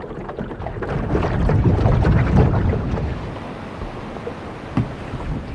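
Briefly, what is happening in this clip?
Water lapping and trickling around a small paddled boat, a steady wash dotted with small drips and splashes.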